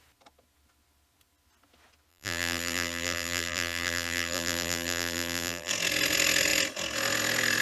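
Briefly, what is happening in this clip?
Small milling machine running and cutting metal with an end mill, in two long stretches, with a quiet gap of small clicks and one sharp knock between them.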